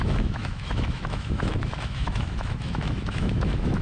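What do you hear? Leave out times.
A runner's footfalls striking in a steady rhythm, with hard breathing through a ski mask and wind rumbling on a handheld camera's microphone.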